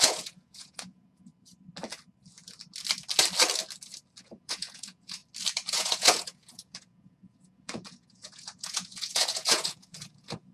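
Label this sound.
trading cards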